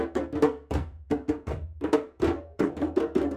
Marin, CA, USA - drumming
drumming on the dock